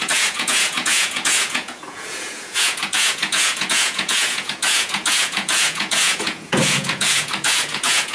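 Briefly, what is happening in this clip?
Hand trigger spray bottle being pumped again and again, sending mould remover onto a ceiling.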